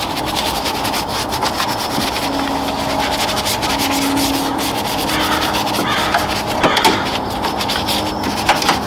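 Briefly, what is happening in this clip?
A detailing brush scrubbing foam-covered engine-bay surfaces: a steady, wet bristle rubbing with a few sharp clicks scattered through it.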